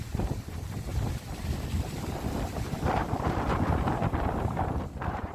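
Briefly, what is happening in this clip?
Mountain waterfall rushing steadily down rock, with gusts of wind buffeting the microphone.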